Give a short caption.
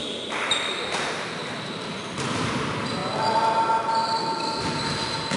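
Live sound of an indoor volleyball rally in a sports hall. The ball is struck with sharp thuds several times, and sneakers squeak briefly and repeatedly on the court floor.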